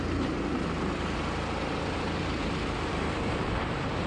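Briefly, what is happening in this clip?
Go-kart engines at racing speed, heard onboard with wind on the microphone.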